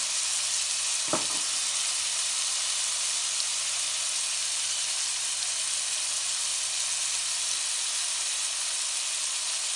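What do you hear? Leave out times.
Chopped onion, bell peppers, corn and peas sizzling in hot oil in a metal pan as a spatula stirs them, scraping and knocking against the pan.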